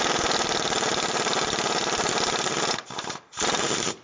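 Pneumatic impact wrench (air gun) hammering on the nut of a puller bolt, drawing a pin out of a John Deere 6300 tractor. It runs in one steady rapid rattle for about three seconds, then gives two short bursts.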